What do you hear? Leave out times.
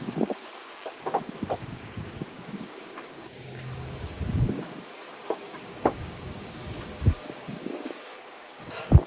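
Cordless drill driving screws into wood: a quick cluster of short trigger bursts, another single burst.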